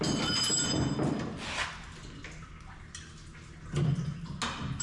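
Metal hand tools clanking together, with a bright ringing rattle in the first second and a couple of sharp knocks near the end.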